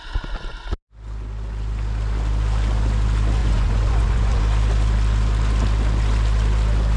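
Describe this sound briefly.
Boat trip sound with many irregular knocks and splashes over a steady hum.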